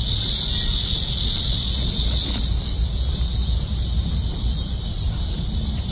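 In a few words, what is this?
cicada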